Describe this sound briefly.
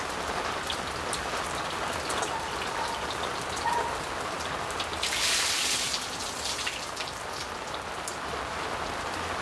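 Steady hiss of rain falling.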